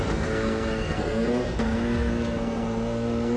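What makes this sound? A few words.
snowmobile engine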